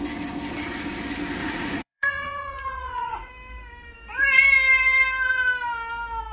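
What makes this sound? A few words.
cat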